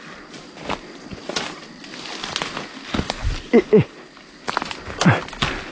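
Footsteps through dry grass and brush, with faint crackles and rustles of twigs underfoot. A man calls "hey, hey" about four seconds in, and there is another short call near the end.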